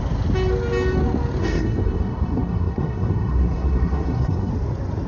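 A vehicle horn toots three short times in the first two seconds, over the steady low rumble of a motorcycle ride through city traffic.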